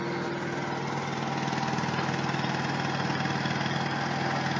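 Mini excavator's small diesel engine running steadily at a low idle, with an even, fast-pulsing hum.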